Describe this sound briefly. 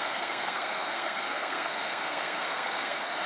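Düden Waterfall's several falls pouring into their pool: a steady, unbroken rush of falling water.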